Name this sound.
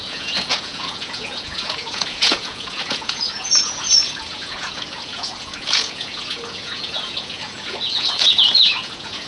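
bird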